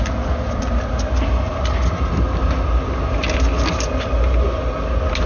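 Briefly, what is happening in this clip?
A door's brass lever handle being worked and the door opened.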